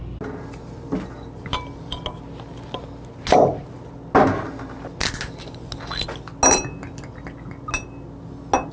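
Glass soju bottle and drinking glasses being handled on a table: a string of separate clinks and knocks, the loudest about three and a half seconds in, a few of them ringing briefly like glass.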